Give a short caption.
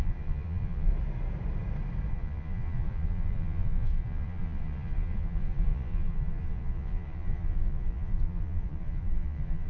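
Steady low rumble of a moving car heard from inside its cabin.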